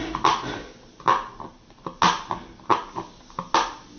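Felting needle punching wool fiber through a stretched canvas: a sharp pop at each stab, about six of them, a little under a second apart, as the fibers are latched through to the back of the canvas.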